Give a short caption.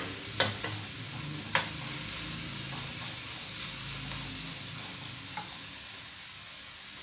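Onions, ginger-garlic paste and curry leaves frying in hot oil while being stirred.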